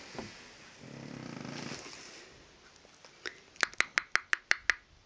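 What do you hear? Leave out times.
Sleeping newborn's noisy breathing: a short grunt.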